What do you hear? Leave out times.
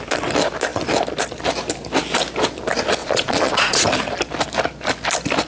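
Chewing of a mouthful of food, a hand-rolled wrap of raw yellowtail sashimi, picked up by a lapel microphone held right at the mouth: a rapid, irregular run of clicks and smacks.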